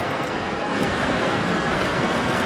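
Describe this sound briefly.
Steady rush of a river running over shallow rapids.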